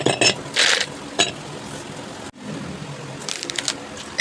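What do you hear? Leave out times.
Thick glass beer mugs clinking and knocking as they are handled and set down on a table.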